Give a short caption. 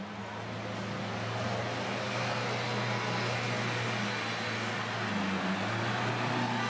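Lamborghini Aventador SV V12 engines running at low revs in slow traffic.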